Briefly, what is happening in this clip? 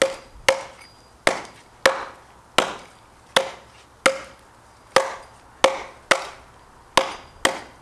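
Estwing one-piece steel hatchet chopping into a thick log.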